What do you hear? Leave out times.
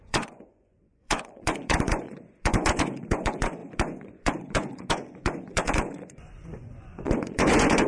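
Automatic gunfire from soldiers shooting at targets.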